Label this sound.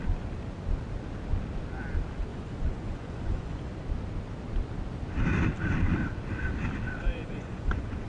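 voices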